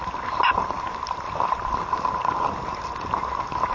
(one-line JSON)
{"title": "Šventupys, Lithuania, river Sventoji", "date": "2022-07-17 14:25:00", "description": "HYdrophone recording in river Sventoji.", "latitude": "55.62", "longitude": "25.44", "altitude": "84", "timezone": "Europe/Vilnius"}